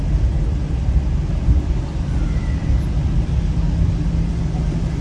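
Steady low rumble of a car heard from inside its cabin while it stands still, the engine idling.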